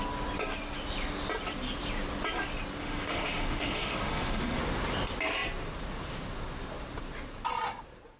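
Metal spatula clanging and scraping against a large wok as mee goreng is stir-fried, with sharp clangs about once a second over a steady hiss. The sound fades out near the end.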